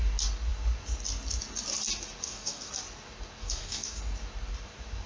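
Rune pieces clicking lightly against each other as they are shaken and handled before the next rune is drawn: many quick, light clicks in loose clusters, with a low handling rumble.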